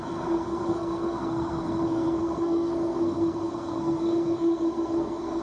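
Airbus A330's jet engines running at taxi power as the airliner rolls past: a steady pitched hum with a fainter high whine over an even rushing noise.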